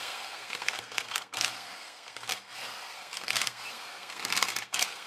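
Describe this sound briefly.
Corded electric power tool spinning out the head bolts of a Copeland 4R/6R refrigeration compressor. The motor whines up and down again and again, with sharp clicks and knocks throughout.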